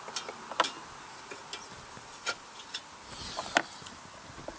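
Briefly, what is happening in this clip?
Irregular small metallic clicks and taps as a bolt is fumbled against a mower engine's metal muffler heat shield while being started into its hole.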